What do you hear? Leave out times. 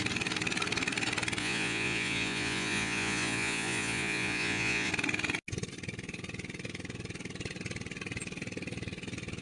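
An engine running steadily.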